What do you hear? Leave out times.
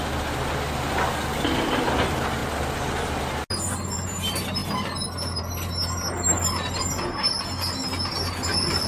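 Diesel engines of crawler excavators and a dump truck running under load, a steady low drone, while rock is dug and loaded, with scattered clanks and high-pitched metallic squeaks.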